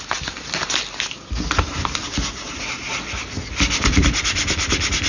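A sheet of brown paper crinkling as it is handled, then rubbed in quick, even back-and-forth strokes over a graphite-powdered resin 3D-printed part to buff it.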